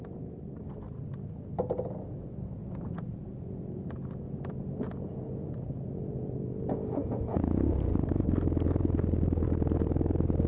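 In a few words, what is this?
motorcycle engine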